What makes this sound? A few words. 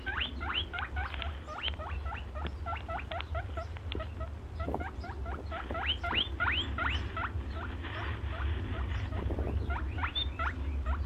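birds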